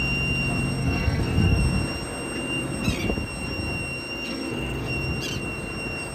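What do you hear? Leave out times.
A boat's engine running under wind and water noise, with a steady high-pitched whine over it and several short falling squeaks.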